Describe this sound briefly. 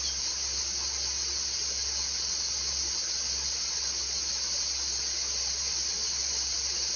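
Crickets chirping in a dense, unbroken chorus, a steady high-pitched trill.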